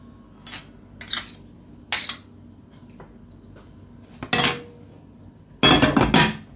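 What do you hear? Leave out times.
Metal serving ladle and spoon clinking and scraping against a ceramic baking dish while pasta is served into it: a series of short, separate knocks and scrapes.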